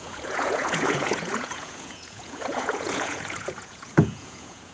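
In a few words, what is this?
canoe paddle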